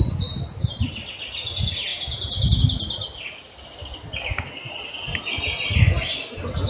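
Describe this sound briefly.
Songbirds singing in a woodland, repeated phrases with fast trills, one after another.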